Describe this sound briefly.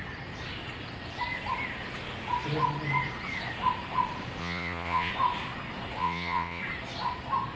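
Birds chirping.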